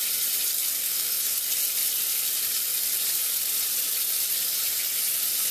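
Kitchen faucet running steadily, a constant hiss of its stream splashing over hands and a soapy plush toy into a stainless-steel sink.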